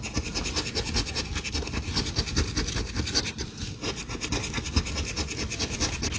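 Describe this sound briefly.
A gold coin scratching the coating off a paper scratch-off lottery ticket in quick, repeated strokes.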